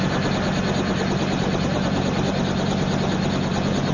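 Robinson R44 helicopter running on the ground before takeoff: its piston engine and turning rotor make a steady, loud drone with a fast, even pulsing beat from the blades.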